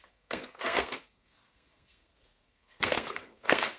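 Plastic kit pouch being opened by hand, crinkling and rustling in short bursts with a quiet gap of about two seconds in the middle.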